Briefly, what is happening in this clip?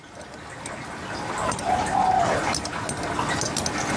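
A few sharp metal clicks and handling sounds as a bias-binding folder attachment is positioned on the metal bed of an industrial sewing machine, over a background hiss that grows steadily louder.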